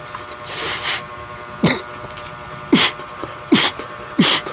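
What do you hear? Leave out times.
Close-miked eating sounds: lettuce being chewed, with scattered small mouth clicks and crunches over a faint steady hum.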